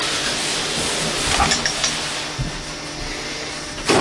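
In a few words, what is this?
knocks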